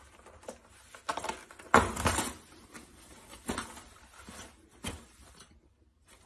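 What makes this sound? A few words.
toilet paper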